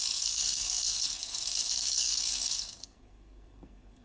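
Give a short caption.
Water churning and splashing around a fishing lure being tested in a bucket of water, in two bursts of hissing spray.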